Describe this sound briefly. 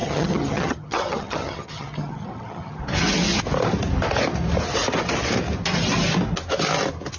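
Plastic-wrapped packs of wet wipes and steam eye mask sachets being handled: packaging crinkling and rustling, with many small knocks and scrapes as items are set into wire baskets.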